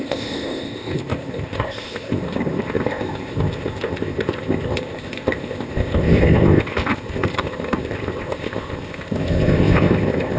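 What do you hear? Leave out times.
Underwater sound of a scuba diver's breathing.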